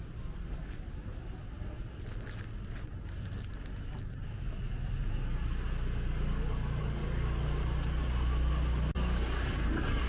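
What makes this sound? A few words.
vehicle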